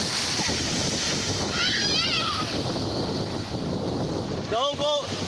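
Ocean surf breaking and washing up the beach in a steady rush, with wind buffeting the microphone. Children's voices cry out over it: a brief high call about one and a half seconds in and a louder shout near the end.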